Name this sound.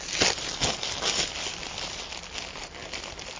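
plastic wrap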